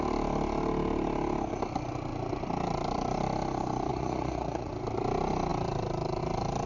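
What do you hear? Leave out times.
Yamaha Grizzly 125 quad bike's small single-cylinder four-stroke engine running under way.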